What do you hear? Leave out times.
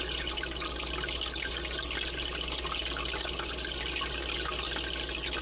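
Aquarium water circulating, trickling and bubbling steadily, over a constant low hum.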